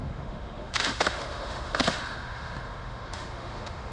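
Skateboard on concrete: sharp clacks and slaps of the board about a second in and again about two seconds in, over a steady low rumble.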